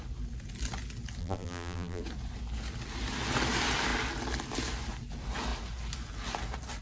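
Wet squishing and sloshing of a frothy mix of Pine-Sol, Lestoil and Murphy Oil Soap, with small scattered clicks. A louder stretch of hissing, splashing froth comes about three to four seconds in.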